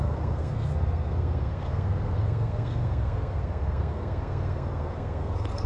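A steady low outdoor rumble, with faint light ticks about once a second as a spinning reel is cranked to retrieve a lure.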